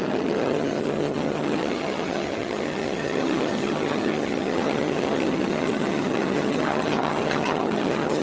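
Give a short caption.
Freight train of autorack cars rolling past at close range, a steady loud rumble and clatter of steel wheels on rail with occasional clacks.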